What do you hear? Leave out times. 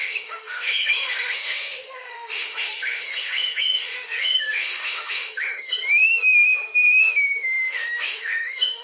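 Bird-lure recording played from a sound machine.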